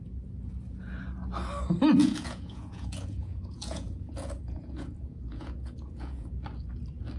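Biting into a crisp corn tortilla topped with vegan ceviche, loudest about one and a half seconds in, then crunchy chewing with several crunches a second.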